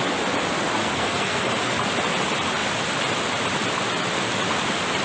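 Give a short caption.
River water rushing steadily, an unbroken, even wash of water noise, with a faint steady high-pitched whine above it.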